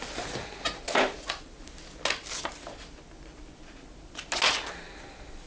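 Paper and desk handling: sheets rustling and shifting, with two sharp knocks about a second in and about four and a half seconds in, and a few lighter taps between.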